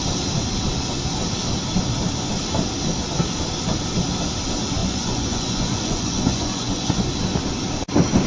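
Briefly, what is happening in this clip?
Steam-hauled train running, heard from a carriage window just behind the locomotive: wheels clattering over the rail joints with a steady steam hiss.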